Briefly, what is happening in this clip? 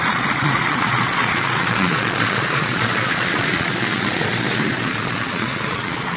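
Muddy rainwater rushing and splashing through a narrow concrete street drain running full with storm runoff, a steady gushing rush.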